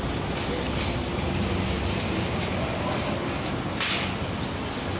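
Steady roadside traffic noise from cars and a taxi running at the curb, a low rumble with a faint steady hum. A short hiss comes about four seconds in.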